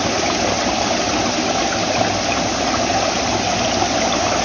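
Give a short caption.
Steady rush of a rocky mountain stream flowing, an even wash of water noise with no breaks.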